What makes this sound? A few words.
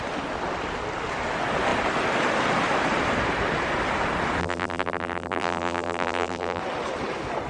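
sea waves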